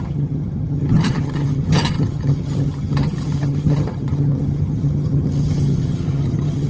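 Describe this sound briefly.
Fiat Egea driving, heard from inside the cabin.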